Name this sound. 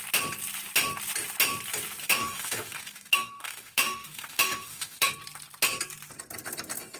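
hammer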